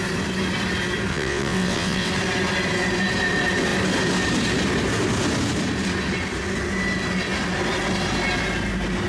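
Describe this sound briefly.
Long CN freight train rolling past, its cars' steel wheels clattering steadily over the rail, with a thin high squeal of wheel flanges rising at times.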